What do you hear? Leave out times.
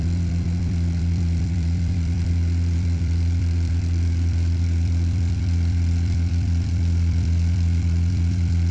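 Turboprop airliner's propeller and engine heard inside the cabin beside the propeller.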